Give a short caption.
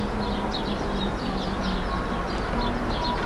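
Small birds chirping in the trees.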